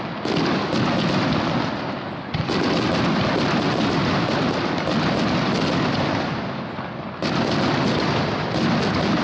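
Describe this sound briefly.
Starmine fireworks barrage: aerial shells bursting in rapid succession, a dense run of booms and crackling, with fresh volleys setting in several times.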